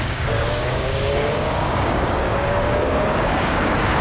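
Motorcycle riding along at speed, the wind rushing loudly over the microphone; under it the engine note rises gently from about half a second in as the bike picks up speed.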